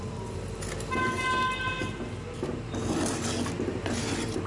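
Wooden spatula scraping and stirring thin curry sauce against the sides of a clay cooking pot, in repeated strokes. About a second in, a short horn-like tone sounds for under a second.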